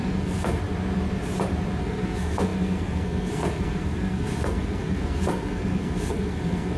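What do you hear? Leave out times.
Chef's knife thinly slicing a red apple on a plastic cutting board.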